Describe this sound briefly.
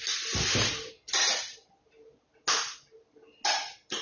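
Close-miked eating mouth sounds.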